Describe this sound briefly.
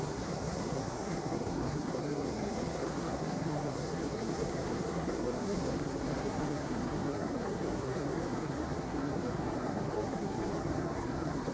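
Steady rush of a ferry's wake churning along the hull, over the low drone of the ship's engines.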